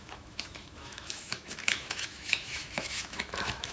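Paper sticker sheets and planner pages being handled and turned: light rustling with an irregular scatter of small clicks and taps.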